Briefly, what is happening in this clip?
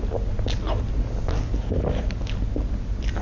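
Close-miked eating of soft cream sponge cake with mango pieces: chewing and mouth sounds with many short clicks, taken in spoonful by spoonful.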